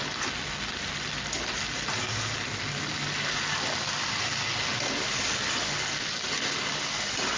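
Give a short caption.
Taro stolon and shrimp curry sizzling in mustard oil over a raised gas flame as its last liquid cooks off, with a few clicks of a spatula against the pan as it is stirred.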